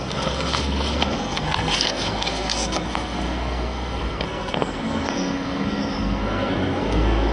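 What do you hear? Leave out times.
Handling noise: scattered sharp clicks and taps over a low rumble as a plastic New Bright RC monster truck toy is turned over in the hand.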